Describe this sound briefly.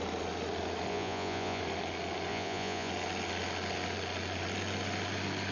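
A farm tractor's diesel engine running hard under full load as it drags a weight-transfer pulling sled, its pitch stepping up and down a few times, with a thin high whistle that rises and falls.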